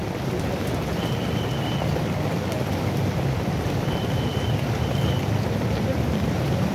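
Steady hissing outdoor background noise, with a faint high steady tone heard briefly twice.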